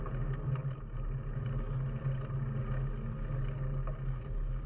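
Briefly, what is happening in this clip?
Steady riding noise from a mountain bike rolling along asphalt: wind rushing over the bike-mounted camera's microphone, with the steady hum of the knobby front tyre on the road.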